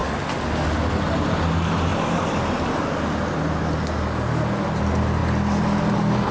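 Road traffic: motor vehicle engines running with a steady low hum that shifts in pitch, over a even background rumble.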